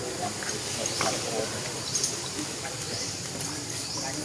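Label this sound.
ambience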